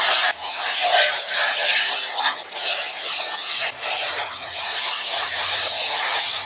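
A carved wooden clock face spinning on a motor-driven spindle, with a steady hissing rub and a few very short breaks. The rubbing stops near the end, leaving a low hum.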